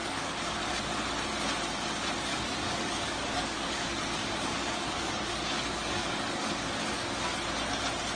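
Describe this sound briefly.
Small tractor engine running steadily under load while driving a tractor-mounted two-row corn silage harvester that cuts and chops standing corn stalks. The result is a dense, continuous mechanical clatter and rush that does not let up.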